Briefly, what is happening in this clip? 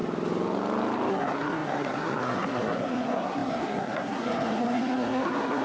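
Chevrolet Silverado pickup's engine running under throttle as the truck spins donuts in mud.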